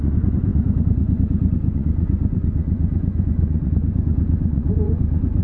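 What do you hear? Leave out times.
Triumph Scrambler 1200 XC's 1200 cc parallel-twin engine running in city traffic.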